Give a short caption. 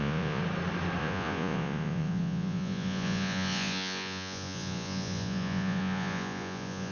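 Diesel train at a station platform.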